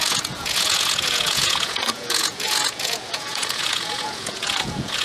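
Camera shutters clicking irregularly, many in quick runs with one sharper click about one and a half seconds in, over faint murmured voices.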